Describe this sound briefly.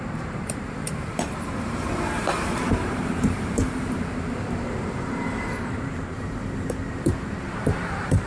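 A steady background rumble, like distant road traffic.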